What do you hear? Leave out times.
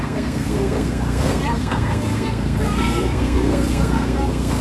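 Street market ambience: a steady low rumble of traffic under scattered voices of vendors and shoppers, with a few sharp knocks.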